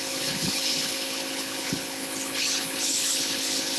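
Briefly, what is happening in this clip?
Pressure washer running steadily: a constant motor hum under the hiss of high-pressure water spraying.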